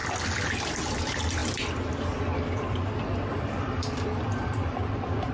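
Tap water running onto and through an upright vacuum cleaner's floor-brush head held under the stream to flush out dirt, splashing into the sink. The water cuts off suddenly about one and a half seconds in, leaving drips and light handling of the wet plastic part.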